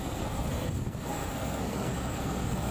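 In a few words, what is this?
train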